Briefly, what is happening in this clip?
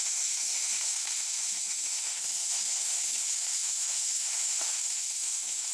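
Green chillies, curry leaves and mustard and cumin seeds sizzling in a little hot oil in a wok: a steady high frying hiss.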